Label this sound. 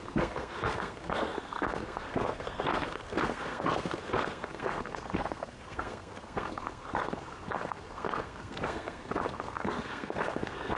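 footsteps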